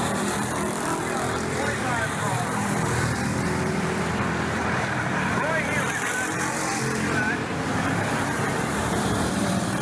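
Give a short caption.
Bomber-class stock cars racing around an oval track, their engines running hard, with the engine notes rising and falling as the pack laps. Voices are mixed in.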